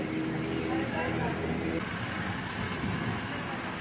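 Several people talking and greeting one another outdoors, over a steady low background rumble. A held steady tone sounds under the voices and stops about halfway through.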